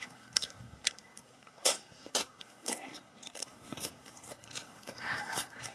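A person chewing and biting food close to the microphone, with irregular crunches and wet mouth clicks as rice is eaten by hand.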